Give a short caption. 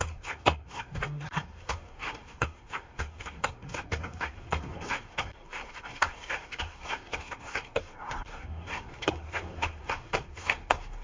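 Hand tool chipping and scraping at rough mortar on a stripped bathroom wall.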